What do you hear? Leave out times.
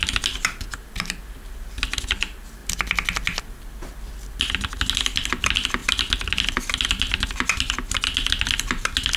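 Continuous fast typing on a Duck Viper V2 mechanical keyboard fitted with Kailh Cream linear switches on Gon 55 g springs, a polycarbonate plate and GMK Carbon keycaps: a dense run of keystroke clacks, broken by a few brief pauses.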